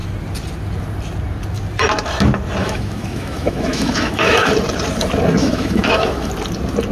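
A long metal ladle knocks twice against a large aluminium cooking pot. It then stirs rice through boiling water in the pot with irregular sloshing.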